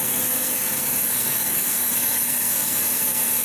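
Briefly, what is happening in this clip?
Meltblown nonwoven fabric production line running during a trial run.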